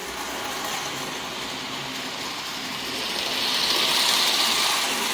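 O-scale tin model train running along its track, a steady mechanical running sound that grows louder from about three seconds in.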